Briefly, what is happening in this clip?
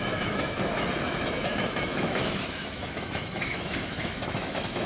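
CN gypsum freight train rolling steadily past, its wheels clicking over the rail joints with faint high wheel squeal now and then.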